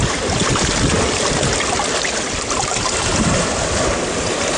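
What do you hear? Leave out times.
Sea water washing and trickling over shoreline rocks, a steady rushing sound.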